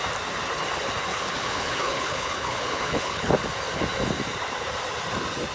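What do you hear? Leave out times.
Amtrak Northeast Regional train, an ACS-64 electric locomotive hauling Amfleet coaches, passing close by at speed.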